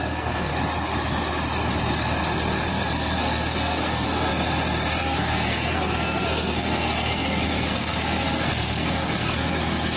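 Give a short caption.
Sonalika DI-50 RX Supreme tractor's diesel engine running steadily as it drives through a flooded paddy field, pulling a rotary tiller through the water.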